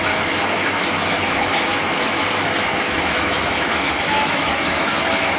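Steady rush of water in a running aquarium: the filter outflow and air bubbles churning the surface, even and unbroken, with a faint steady hum beneath.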